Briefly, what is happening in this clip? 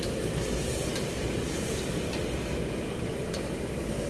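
Metal spatula stirring and scraping chicken pieces and tomatoes around a steel wok as they fry, with scattered clicks of metal on metal and a light sizzle. A steady low rumble runs underneath.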